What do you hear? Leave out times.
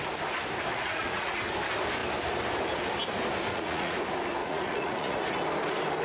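Cairo electric trams running along street track amid city traffic noise.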